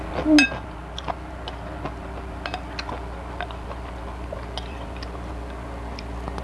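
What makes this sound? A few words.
spoon and bowl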